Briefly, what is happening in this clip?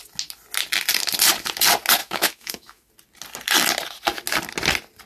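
A Panini FIFA 365 2025 card packet being torn open by hand, its wrapper crinkling as the cards are pulled out. The sound comes in two spells of rustling and tearing.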